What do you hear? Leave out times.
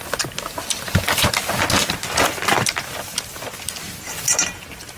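German Shepherd puppies scrabbling about on paper bedding: irregular scratching, rustling and clicking of paws and claws.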